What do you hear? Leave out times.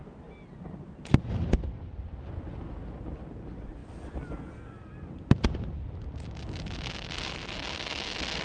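Fireworks display: aerial shells bursting one after another with sharp bangs and a low rumble between them.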